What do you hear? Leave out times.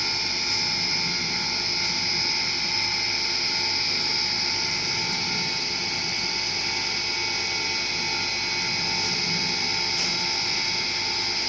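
Semi-automatic batch fryer running with its stirring paddle turning through snack pellets in oil.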